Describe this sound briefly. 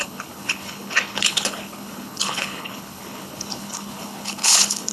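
Close-miked biting, chewing and crunching of crispy glutinous-rice-battered sweet and sour pork, with sharp crackles and wet mouth sounds throughout.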